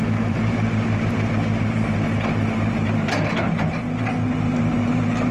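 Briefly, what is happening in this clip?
John Deere 200LC hydraulic excavator's diesel engine running.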